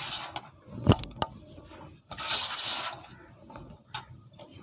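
Dry cement powder and crumbs scooped up by hand and let fall back into a basin, a gritty, hissing pour twice. A sharp knock comes between the two pours.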